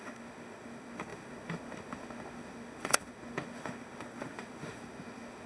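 Handling noise from a camera being repositioned: scattered light clicks and knocks, with one sharp click about three seconds in, over a steady low hum.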